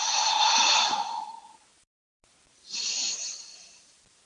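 A woman breathing out audibly and faintly: one long, sighing exhale, then a shorter, quieter breath about three seconds in.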